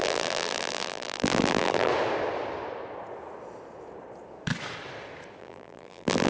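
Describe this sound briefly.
Aerial fireworks bursting.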